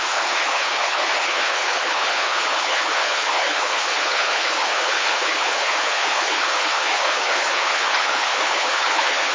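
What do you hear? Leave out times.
Rushing water of a forest river, a steady, unbroken sound.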